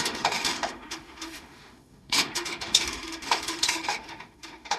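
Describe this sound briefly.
Wrench working a bolt on the sawmill's engine mount: a run of metal clicks and scrapes as the mount is tightened to tension the slipping drive belt.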